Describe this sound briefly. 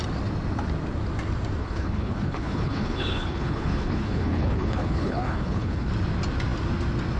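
Busy street traffic: a steady rumble of engines.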